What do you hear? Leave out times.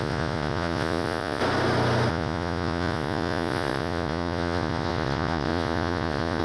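Wood-Mizer LT15 portable band sawmill running at full throttle, its gas engine driving the band blade through a pine log with a steady rushing saw noise.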